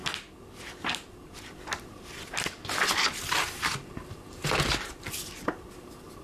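Pages of a thick hardback German–English dictionary being flipped by hand: a series of short papery swishes. About four and a half seconds in there is a duller knock as the book is moved.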